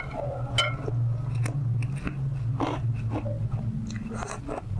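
Close-up chewing of spicy instant noodles in soup, with frequent wet mouth clicks and smacks over a steady low hum.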